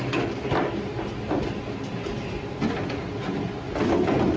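Knocks and scraping of a loose steel car fender, from a 1961 Chevrolet Impala, being handled and flipped over: a few sharp clunks in the first second, then a louder scraping clatter about four seconds in.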